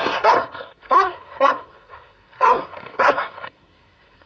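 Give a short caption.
A dog barking repeatedly.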